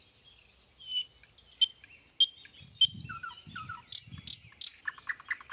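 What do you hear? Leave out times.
Several birds chirping and whistling, with quick sharp whistles and twittering notes throughout.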